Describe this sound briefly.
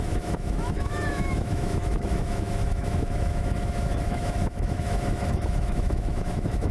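Motorboat engine running steadily at speed while towing a tube, with wind on the microphone and water rushing past.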